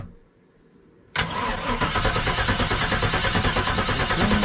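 Motorhome's carbureted gasoline engine being cranked over by the starter in a steady rhythmic chug that begins suddenly about one and a half seconds in, after a short click. It is cranked without firing to let the mechanical fuel pump refill a carburetor that has dried out from sitting.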